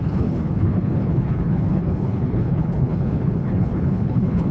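Steady cabin noise of an Airbus A330-200 in flight, heard from a passenger seat: a constant low rumble of engines and airflow.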